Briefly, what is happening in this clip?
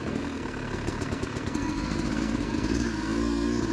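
Yamaha YZ250 two-stroke dirt bike engine under way, revving up and dropping back again and again as the throttle is worked on and off.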